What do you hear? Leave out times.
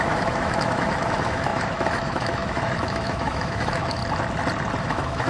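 Cruiser motorcycle engines running at low speed in a slow-moving column of bikes: a steady, loud mix of several engines with no single rev standing out.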